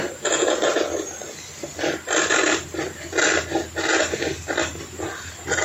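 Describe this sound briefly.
Large tailor's scissors snipping through dress fabric and a paper pattern to cut out a neckline. The snips come in an irregular series, some in quick runs of two or three.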